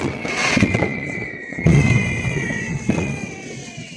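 Fireworks going off: a long whistle that slowly falls in pitch over a steady hiss, with several shorter whistles layered on it about two seconds in. Sharp bangs cut through, the loudest about two seconds in.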